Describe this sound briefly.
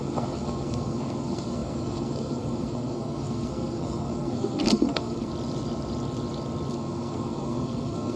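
Water splashing and trickling as a small dog is hand-washed in a plastic tub.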